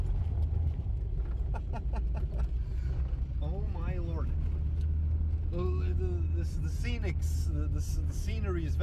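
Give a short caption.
Lada Samara 1500's four-cylinder petrol engine pulling steadily at low speed over a rough dirt track, heard from inside the cabin as a constant low rumble. Scattered knocks and rattles come from the car jolting over the broken surface.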